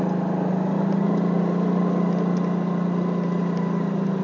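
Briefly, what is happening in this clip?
Motor scooter's small engine running steadily while riding along.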